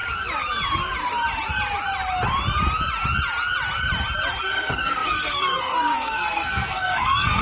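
Several British emergency-vehicle sirens sounding at once. One slow wail falls over a couple of seconds and then swoops sharply back up, twice. Under it run faster yelp sirens of about four rises a second, over a low rumble of street noise.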